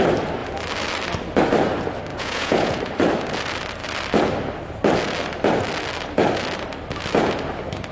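Aerial fireworks bursting in a rapid sequence, about ten sharp bangs roughly a second apart, with a steady fizzing crackle filling the gaps between them.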